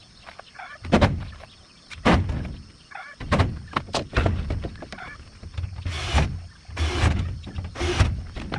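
Repeated dull knocks on timber, about one a second at an uneven pace, as wooden posts are knocked into place in a wooden frame.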